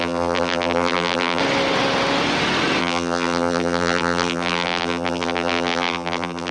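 ATV (quad bike) engine running steadily under way on a dirt track, its pitch rising and falling a little with the throttle, over a steady rushing noise.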